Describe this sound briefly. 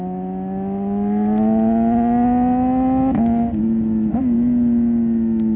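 BMW S1000RR inline-four engine pulling on the road.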